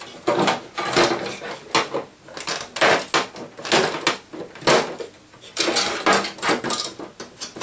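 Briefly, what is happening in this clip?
Hand tools clicking, knocking and scraping against the hard plastic of an inkjet printer's scanner unit as it is pried apart.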